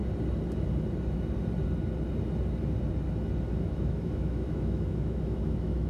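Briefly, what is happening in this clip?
Cabin noise of a departing jet airliner: a steady, loud low rumble of engines and airflow, with a few faint steady whining tones on top.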